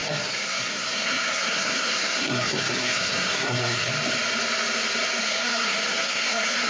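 Electric kettle heating water, a steady rushing hum. A short knock sounds about two and a half seconds in.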